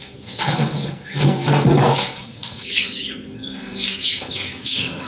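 Rustling and knocking as mixed pigeon feed grain and its containers are handled, with short, high, falling chirps in the second half.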